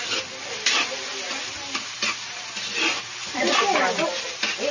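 Chopped chicken sizzling as it fries in a wok, with a few light knocks from stirring in the pan.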